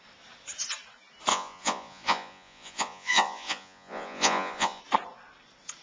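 A baby sucking and smacking on her fist: a string of short, irregular wet clicks, with a soft breathy sound near the middle.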